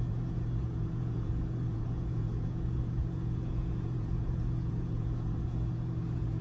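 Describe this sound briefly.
A steady low hum under faint room noise.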